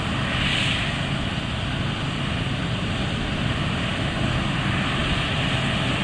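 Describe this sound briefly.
Claas Lexion 460 combine harvester running under load while cutting and threshing standing grain.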